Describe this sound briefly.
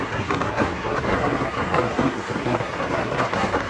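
An SETC bus running at highway speed, heard from inside the cabin: a steady rush of engine, tyre and wind noise with constant clattering rattles.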